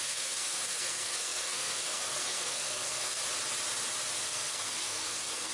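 Hot semolina roasted in butter hissing and sizzling as warm syrup of milk, water and sugar is poured into the pot, sending up steam. A loud steady hiss that fades slowly.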